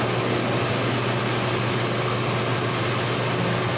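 Steady room tone: a low hum with an even hiss and nothing else happening.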